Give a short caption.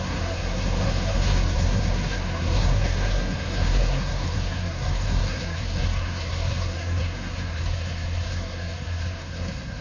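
Massey Ferguson 241 tractor's three-cylinder diesel engine running steadily as it pulls a disc harrow through chopped banana stalks.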